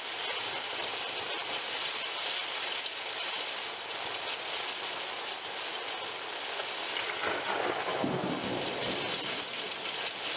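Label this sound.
rain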